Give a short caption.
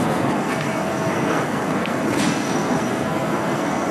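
Steady low rumbling outdoor noise in a city side street.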